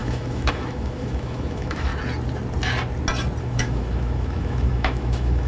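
A metal spoon stirring rice in a cast-iron pot as hot water is poured in from a kettle, with a steady hiss and the spoon clinking against the pot several times.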